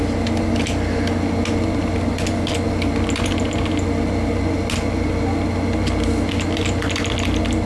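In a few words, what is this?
keyboard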